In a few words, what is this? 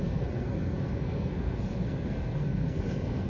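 car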